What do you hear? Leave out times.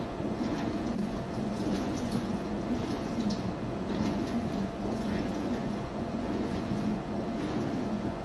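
Washing machine running.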